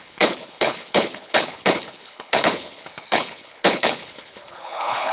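Rapid semi-automatic rifle fire from two shooters racing side by side at steel targets: about ten sharp, irregular shots in four seconds. Near the end, spectators' voices and cheering rise as the run finishes.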